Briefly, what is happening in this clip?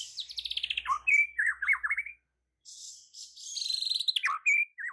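White-rumped shama (murai batu) singing: a run of short, varied whistled phrases with quick up-and-down sweeps, separated by brief pauses.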